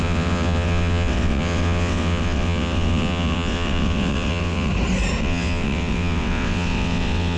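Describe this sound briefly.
Munich U-Bahn Siemens C2 train running through the tunnel, heard from inside the passenger car: a steady deep rumble from the wheels and track.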